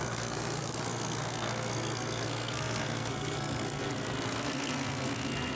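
Steady drone of the massed V-12 piston engines of a formation of Spitfires and Hurricanes flying over, with the pitch sagging slightly in the second half.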